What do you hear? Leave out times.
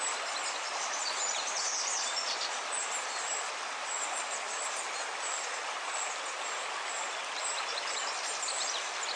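Recorded nature sounds: the steady rush of a flowing stream, with birds chirping and trilling now and then.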